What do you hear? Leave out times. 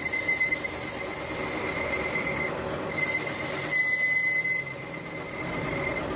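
Lathe turning a motorcycle wheel's brake drum while a cutting tool skims its inner surface, the tool giving a steady high-pitched squeal over the running lathe.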